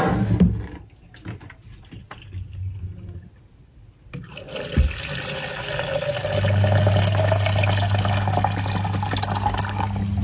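Electric kettle heating water: a rushing water noise starts about four and a half seconds in and grows louder, and a couple of seconds later a steady low hum joins it. Brief knocks and handling noises come first.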